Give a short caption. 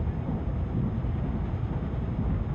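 An ICF passenger coach running on the track: a steady low rumble of wheels and coach, with wind buffeting the microphone.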